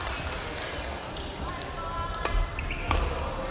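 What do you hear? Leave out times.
Badminton rackets striking a shuttlecock, sharp clicks at irregular intervals from rallies on several courts, with sneakers squeaking on a hardwood gym floor. Everything echoes in a large gymnasium over steady voices.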